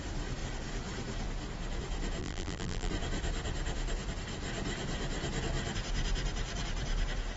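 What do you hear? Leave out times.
Prismacolor colored pencil scratching across drawing paper in rapid, short shading strokes, laying down dark tone.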